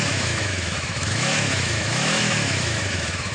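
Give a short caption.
Honda CB500F's parallel-twin engine through its stock exhaust, warmed up and running stationary: idling steadily.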